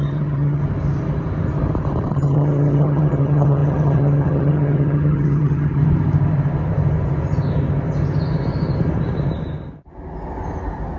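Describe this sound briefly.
Steady low hum with a rushing noise behind it, and birds chirping faintly over the top.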